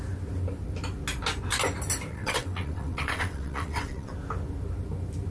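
Metal spoons and chopsticks clinking and scraping against stone pots and bowls during a meal: irregular sharp clicks, clustered about one to two seconds in, over a steady low hum.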